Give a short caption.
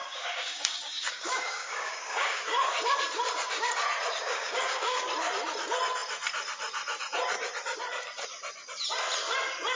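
A dog vocalising on and off close by, in repeated pitched calls.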